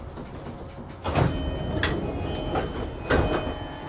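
Sliding passenger doors of a JR East E233-5000 series electric train working at a station stop, with two heavy thuds about two seconds apart.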